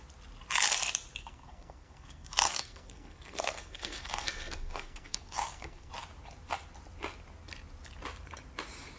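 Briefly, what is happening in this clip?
Crunching and chewing of cheese-covered tortilla chips.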